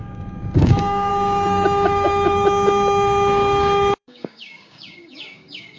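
Car horn sounding in one long, steady blast of about three seconds, then cutting off abruptly.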